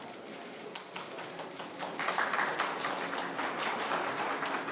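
Crowd in a station concourse applauding: a low hubbub at first, then clapping breaks out a little past one and a half seconds in and keeps going.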